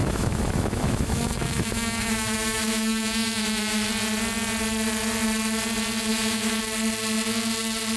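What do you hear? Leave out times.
Electric RC helicopter's motor and rotor whine, heard from its onboard camera as a steady hum with even overtones.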